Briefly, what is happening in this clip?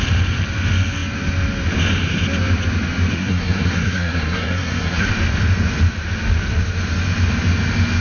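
Onboard sound of a Honda sport bike riding at speed: a steady rush of wind over the microphone with the engine's note underneath, slowly rising and falling.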